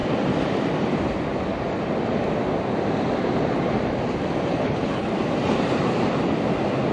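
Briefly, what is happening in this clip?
Ocean surf washing steadily, rising and falling gently, with wind buffeting the microphone.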